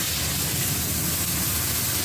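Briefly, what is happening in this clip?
Garden hose spray nozzle spraying water onto a plastic milk crate and the grass.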